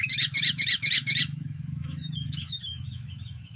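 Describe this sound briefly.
Sooty-headed bulbul (kutilang) calling in several bursts of rapid chirping notes.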